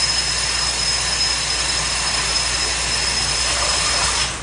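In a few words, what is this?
faucet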